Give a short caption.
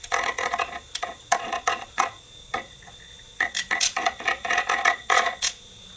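Handheld electric paint stirrer mixing paint in a small glass jar, its spinning shaft clattering in rapid runs of clicks against the glass over a faint motor whine.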